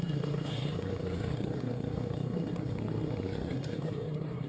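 Street traffic with a nearby motor vehicle engine running steadily, heard from an open cycle rickshaw.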